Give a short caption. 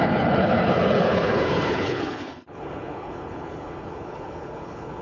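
Boeing 787 Dreamliner's twin turbofan engines at takeoff thrust, the noise building steadily with a fan whine that rises in pitch as the jet climbs out toward and over the listener.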